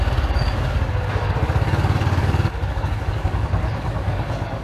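A small single-cylinder underbone motorbike engine running as the bike is ridden at low speed, with a steady, even firing pulse. About three seconds in it drops to a quieter, lower-level run as the bike rolls up to a stop.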